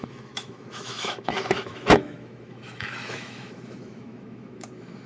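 Handling noise: brief rubbing and scraping sounds with a few light clicks, and one sharp knock about two seconds in that is the loudest sound.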